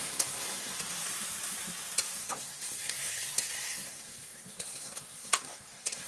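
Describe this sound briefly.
Malabar spinach, shrimp and banana stem sizzling in a frying pan with a steady hiss while a spatula stirs them.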